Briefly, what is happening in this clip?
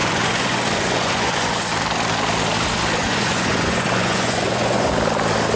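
Agusta-Bell AB 412 helicopter running with its rotors turning: a steady low rotor drone under a high, continuous turbine whine from its twin turboshaft engines.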